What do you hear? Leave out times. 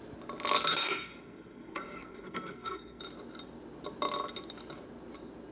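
Steel socket and extension clinking against the aluminium cylinder head as a head bolt is set in its hole.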